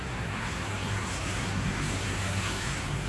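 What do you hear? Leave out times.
Road traffic: a motor vehicle's engine running with a steady low hum over general road noise.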